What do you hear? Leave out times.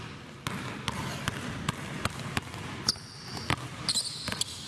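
A basketball bouncing on a hardwood gym floor during dribbling and shooting drills: many short, sharp impacts at irregular intervals.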